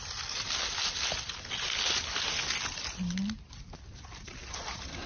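Dry leaf litter rustling and crackling as it is disturbed, with scattered sharp crackles.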